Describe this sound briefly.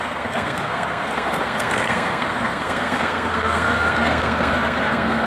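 Electric unicycle rolling over packed snow: a steady rush of tyre and wind noise.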